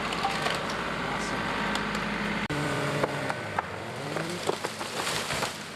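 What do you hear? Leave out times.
Gas Stihl chainsaw cutting into a large oak trunk, its engine pitch rising and falling as the chain loads up in the wood and frees again. The sound changes abruptly several times.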